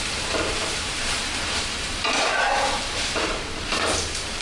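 Oil sizzling quietly under a dosa frying in a non-stick pan. A flat spatula scrapes the pan surface about two seconds in and knocks against it once near the end as it slides under the dosa to lift it.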